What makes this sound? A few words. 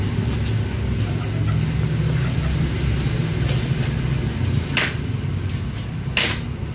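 plastic wrap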